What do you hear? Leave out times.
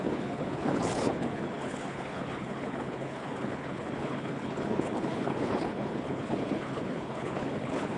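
Motorbike riding at a steady speed: wind rushing over the action camera's microphone, with the bike's engine running steadily underneath as a low, even hum.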